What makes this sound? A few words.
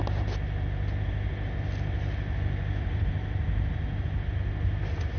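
lug wrench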